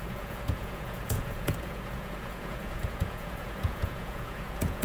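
Computer keyboard keys pressed in scattered single taps, a few sharp clicks spread irregularly over the seconds, over a faint steady low hum.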